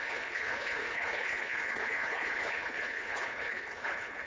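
Audience applauding: a steady patter of many hands clapping that eases off near the end.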